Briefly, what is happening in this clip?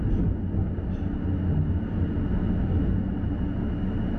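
Interior of an R160 subway car running through the tunnel: steady rumble of wheels on rail.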